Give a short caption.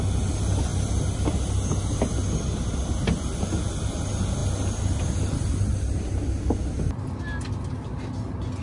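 Steady aircraft noise on the apron beside a parked Boeing 737-800, a low rumble with a faint high whine.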